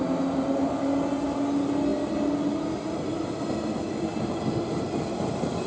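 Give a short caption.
Green JR West local electric train pulling away from the platform: its motor hum rises steadily in pitch as it gathers speed, over the rumble of the cars rolling past.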